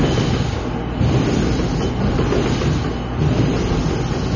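Paint roller with a 15 mm nap sleeve rolling wet acrylic paint onto a wall: a steady rubbing noise that swells slightly with the strokes.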